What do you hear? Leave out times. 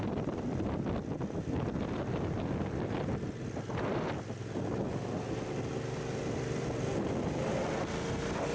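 Aprilia Caponord 1200 motorcycle ridden at low road speed, its 90° V-twin engine running under steady wind noise buffeting the camera microphone.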